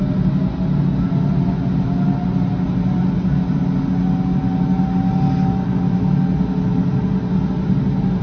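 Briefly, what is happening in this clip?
Electric S-Bahn train running, heard from inside the carriage: a steady rumble of wheels and running gear under the whine of the electric traction motors.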